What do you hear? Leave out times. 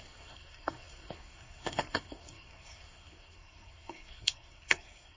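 Wood campfire crackling: irregular sharp clicks and pops.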